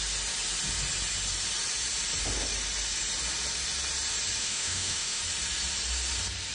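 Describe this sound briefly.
Electric welding arc crackling and hissing steadily on the steel frame. It stops briefly a few times between beads.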